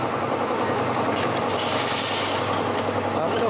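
Automatic pouch-packing machine running, a loud, dense, fast mechanical rattle with a short sharper burst every second or two as it works through its fill-and-seal cycle for macaroni pouches.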